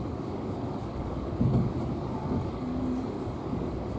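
Steady low rumble of a moving passenger train heard from inside the coach, its wheels running on the rails, with one louder knock a little under one and a half seconds in.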